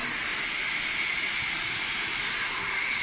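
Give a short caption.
Hand-held hair dryer running steadily: a constant rush of air with a high motor whine.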